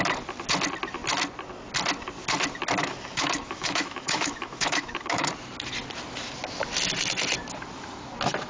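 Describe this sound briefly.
Corona Standard manual typewriter being typed on.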